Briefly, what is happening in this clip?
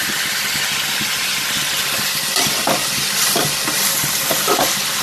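Sliced onions and tomatoes sizzling in oil in an aluminium kadai while being stirred, the metal spoon scraping and clicking against the pan. A louder clatter of knocks comes late on.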